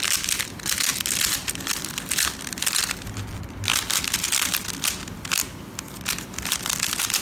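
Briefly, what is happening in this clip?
Plastic 3x3 puzzle cube turned rapidly by hand: bursts of fast clicking layer turns broken by short pauses.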